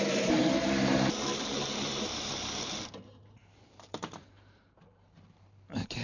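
Small electric power tool motor running as the front grille's screws are undone, its pitch shifting about a second in, then stopping abruptly after about three seconds. A few light clicks follow.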